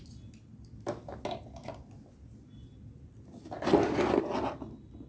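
Hands handling a phone charger and its white USB cable while plugging it in: a few light plastic clicks and taps, then a louder rough scraping rustle about three and a half seconds in.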